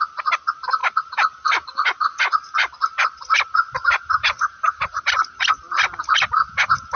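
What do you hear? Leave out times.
Chukar partridge calling: a long, rapid run of repeated chuck notes.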